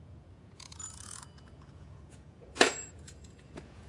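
A small plastic pill bottle being handled: a brief rattle about a second in, then one sharp click near three seconds as its cap is snapped open, followed by a few faint clicks, over a low room hum.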